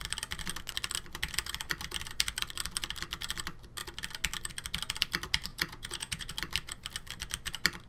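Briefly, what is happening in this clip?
Fast continuous typing on an OTD 456GT tenkeyless mechanical keyboard fitted with DCS-profile keycaps: a dense, irregular stream of key clacks with a harsh sound, broken by brief pauses a few times.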